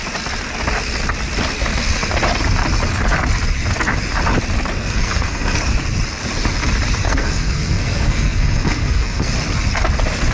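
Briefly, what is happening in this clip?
Mountain bike riding down dirt singletrack heard from the rider's camera: a continuous rumble of wind and tyres on the trail, with knocks and rattles of the bike over bumps.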